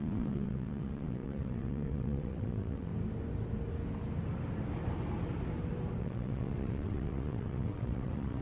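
Steady low rumble of a passenger train slowly approaching on the track, mixed with road-traffic noise, with a brief high hiss near the end.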